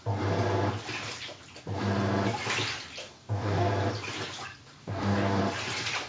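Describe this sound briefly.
Toshiba Star Crystal Drum 5 kg washing machine in its wash stage.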